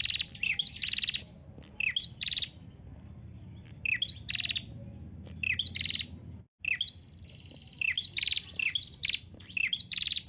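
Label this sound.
bird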